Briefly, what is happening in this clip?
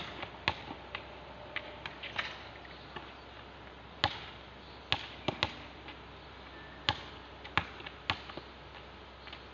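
A basketball bouncing on a hard outdoor court as it is dribbled: sharp bangs in short runs, with pauses between them.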